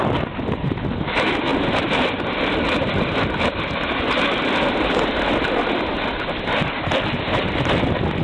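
Skis scraping and chattering over groomed snow while skiing downhill, under loud wind rushing over the camera microphone.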